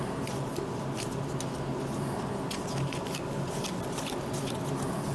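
Star Wars: Unlimited trading cards being handled and picked through on a table, giving scattered faint clicks and soft ticks over a steady low room hum.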